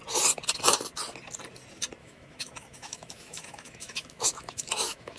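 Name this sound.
eating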